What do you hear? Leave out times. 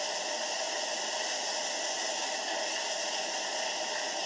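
Tsunami floodwater rushing and churning with debris, a steady, unbroken rushing noise.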